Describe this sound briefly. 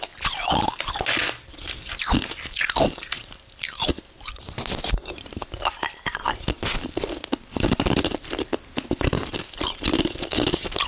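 Ice cubes being bitten and chewed, close-miked at the mouth.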